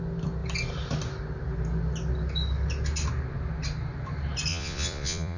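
Light, irregular metallic clicks of a rotor lock pick working inside a Cisa Astral cylinder lock as the pins are tested one by one for binding, over a low steady hum.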